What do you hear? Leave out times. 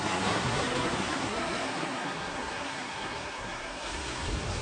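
Surf breaking on a sandy beach, a steady wash of waves.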